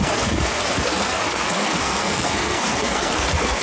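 Shallow rocky stream running steadily, with a Labrador wading and splashing through the water.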